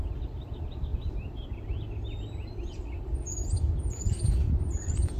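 Wind buffeting the microphone with an uneven low rumble while songbirds chirp. About three and a half seconds in, a bird gives three high whistled notes in a row.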